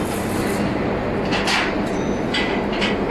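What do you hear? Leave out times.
Steady mechanical hum and rumble of factory machinery, with a few faint knocks.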